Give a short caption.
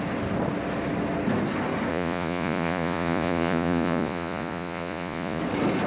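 Tractor-driven paddy thresher running steadily under load with a dense mechanical rattle as rice straw is fed through its threshing drum, the tractor engine running beneath it.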